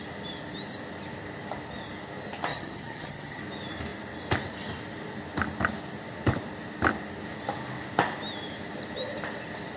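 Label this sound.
ambient sound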